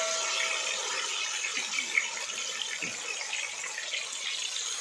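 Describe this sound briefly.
Large pieces of fish sizzling as they deep-fry in a wide pan of hot oil: a steady hiss.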